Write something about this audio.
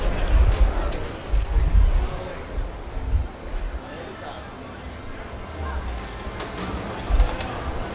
Soundscapes > Urban
Las Vegas Casino Slot Machines 1
Typical Las Vegas Casino Slot Machines sound.
casino, slot-machine, slot